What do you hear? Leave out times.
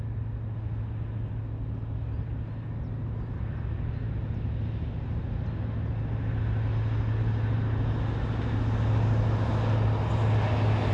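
A CrossCountry High Speed Train's Class 43 diesel power car approaching, its engine's steady low drone growing louder throughout.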